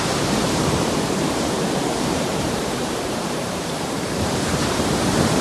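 Small waves washing in at the water's edge of a sandy beach: a steady rush of surf noise, mixed with wind on the microphone.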